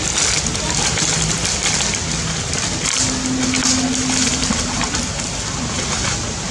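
Dry leaves crackling and rustling under a macaque's feet as it shifts and walks over them, with a couple of sharper snaps a little past the middle, over a steady background hiss.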